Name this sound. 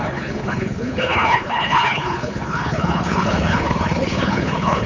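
conversation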